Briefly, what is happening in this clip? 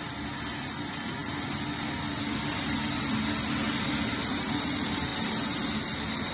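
Corn-snack extrusion line running.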